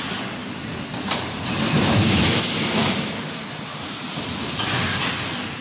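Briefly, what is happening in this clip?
Automatic 3-6mm wire mesh welding machine running.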